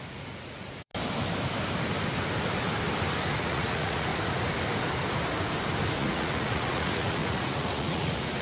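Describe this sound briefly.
Steady rush of water pouring down a tiered waterfall.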